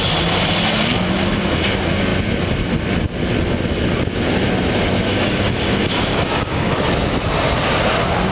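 Drift car's engine running hard through a slide, its pitch rising and falling, under heavy rushing wind noise on the roof-mounted camera's microphone.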